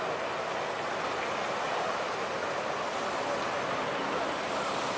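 Tsunami floodwater surging through the town below, a steady rushing noise without a break.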